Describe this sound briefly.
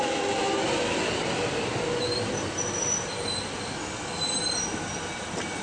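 Alstom X'trapolis electric train running past on the platform curve.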